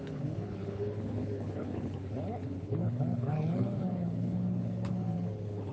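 Several jet ski engines running at speed, their pitch rising and falling as the riders throttle through turns, with a sharp rev-up a little after three seconds.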